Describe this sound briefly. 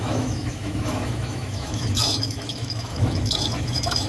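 A Belgian Malinois scrambling and tugging on a towel against a wire-mesh cage, giving several short rattling, scraping bursts over a steady low hum.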